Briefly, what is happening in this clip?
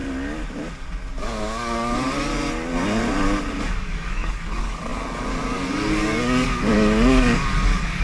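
Dirt bike engine revving up and down continually as the rider works the throttle on a rough trail.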